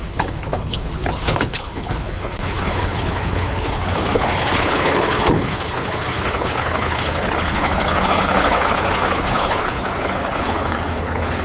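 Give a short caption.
Heavy truck's engine running steadily with a low hum.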